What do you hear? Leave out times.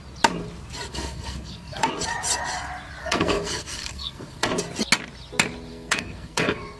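Meat cleaver chopping skinned snake into pieces on a thick wooden chopping block.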